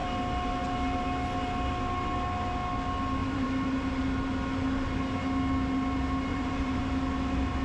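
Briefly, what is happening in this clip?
Ingersoll Rand SSR-EPE50 50 hp air-cooled rotary screw air compressor running steadily: a continuous mechanical hum with a few steady whining tones over it.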